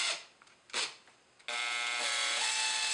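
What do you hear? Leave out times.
18-volt cordless drill set to its lowest speed, driving screws into a plastic housing.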